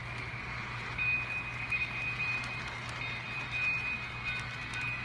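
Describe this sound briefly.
Lionel model train running on its track.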